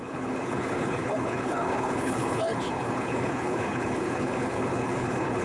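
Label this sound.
car interior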